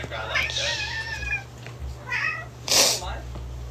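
A cat meowing: a long, wavering high meow about half a second in and a shorter one a little after two seconds, then a brief breathy burst just before three seconds.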